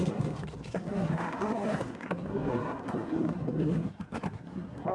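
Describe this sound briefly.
Skateboard wheels rolling on a concrete bowl, a continuous rough rumble with a few sharp clacks.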